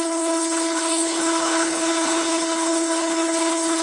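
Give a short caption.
Kubota compact tractor running at a steady throttle, heard as an even, unchanging machine hum.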